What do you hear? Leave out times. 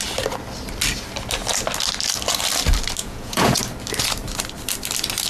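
Trading-card box and its foil pack being handled and opened by hand: irregular crinkling and tearing of foil and wrapping.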